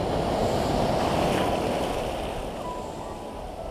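Sea surf breaking and foaming water washing through the shallows, loudest in the first two seconds and then easing off as the wave spreads out.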